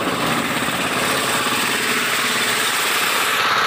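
Outrigger boat's small motor running steadily at cruising speed, with a rapid, even beat.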